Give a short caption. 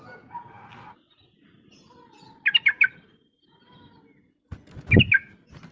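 Yellow-vented bulbul giving its call.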